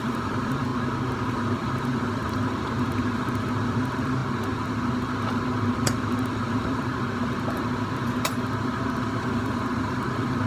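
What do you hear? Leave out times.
Steady machine hum, as from a kitchen appliance fan, over a low even hiss of chilli sambal frying in a stainless steel saucepan.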